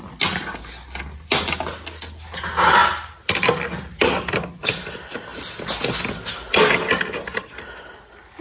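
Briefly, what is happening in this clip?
Chrome steel sockets clinking and clattering as a hand picks through a tool chest drawer.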